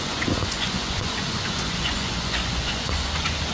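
American red squirrel gnawing dried corn kernels: a few short, sharp clicks and crunches scattered through, over a steady low rumble.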